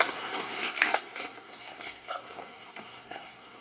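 Macaques making a few short squeaks and scuffling sounds, with faint chirps about two seconds in, over a steady high-pitched whine.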